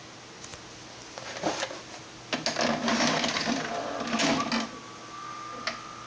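A VHS cassette pushed into a Toshiba SD-23VE combo deck, its tape-loading mechanism whirring and clattering as it draws the cassette in, with a loud clunk about four and a half seconds in. A steady faint whine then sets in, with a few light clicks, as the deck goes into play.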